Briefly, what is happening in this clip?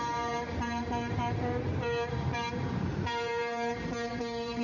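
Semi-truck air horns sounding long held blasts as the tractors drive past, over the rumble of their diesel engines.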